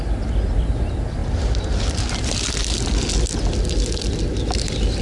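Steady low outdoor background rumble, with a run of light crackling and clicking in the middle lasting a few seconds.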